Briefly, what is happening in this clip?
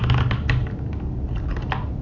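Typing on a computer keyboard: runs of quick keystrokes broken by short pauses, over a low steady hum.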